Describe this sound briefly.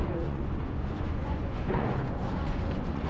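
City street ambience: a steady low rumble of traffic noise with scattered fainter sounds.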